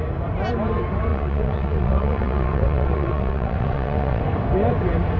500cc warm up ... Starkeys ... Donington Park ... warm up plus all associated noise ... Sony ECM 959 one point stereo mic to Sony Minidisk ...